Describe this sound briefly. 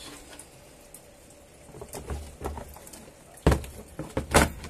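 Clicks and knocks of a cooktop's plastic housing being handled, closed and turned over on a wooden workbench.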